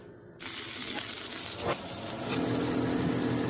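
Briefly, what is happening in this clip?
A spoon stirring a wet grated-potato and egg mixture in a bowl, with a few clicks against the bowl.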